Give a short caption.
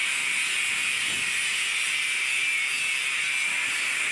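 Angle grinder grinding metal.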